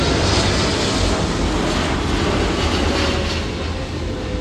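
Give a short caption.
Boeing 777 freighter's twin jet engines passing low overhead on final approach.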